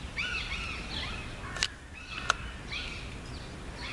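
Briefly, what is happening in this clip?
Small birds chirping and twittering in many short, repeated notes, over a steady low background rumble.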